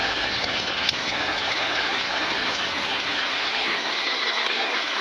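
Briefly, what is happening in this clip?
Steady hiss of the Boeing 747-8 flight deck: airflow and engine noise.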